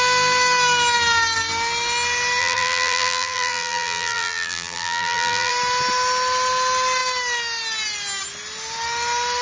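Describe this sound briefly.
Handheld rotary tool with a cut-off disc cutting through a metal ring.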